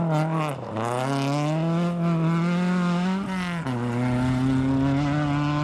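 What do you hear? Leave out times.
Rally cars at full throttle, their engines revving up through the gears with a sharp drop in pitch at each shift. Several passes follow one after another.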